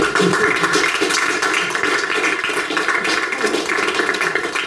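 Audience applauding: dense, irregular clapping that starts suddenly as the talk ends.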